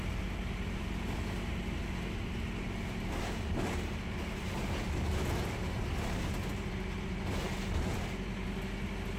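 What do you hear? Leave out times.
Scania N230UD double-decker bus's diesel engine running steadily while the bus drives, heard from inside the passenger saloon.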